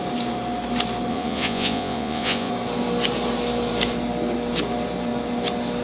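A metal spatula spreading whipped cream over a cake inside an acetate collar: light sharp clicks and taps come about every half second or so, over a steady background hum.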